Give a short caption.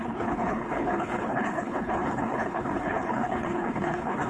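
The small 12 V DC motor and gear drive of an amber rotating emergency beacon, running with a steady hum as it turns the reflector around the fixed bulb.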